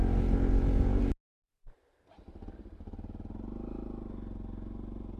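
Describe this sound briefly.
Motorcycle engine running as the bike is ridden, its pitch shifting up and down with the throttle, under wind and road noise.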